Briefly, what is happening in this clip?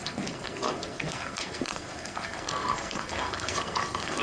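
A litter of puppies eating dry kibble from a stainless steel feeding dish: a busy, irregular clatter of chewing, crunching and kibble clicking against the metal.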